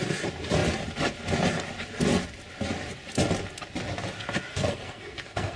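Footsteps crunching on a loose rock and gravel tunnel floor, an uneven run of steps.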